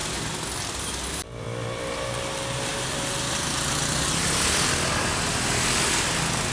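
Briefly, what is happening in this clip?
Road traffic passing: engines and tyre noise.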